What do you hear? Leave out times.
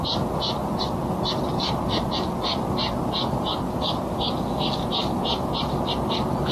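Hedgehog courtship snorting.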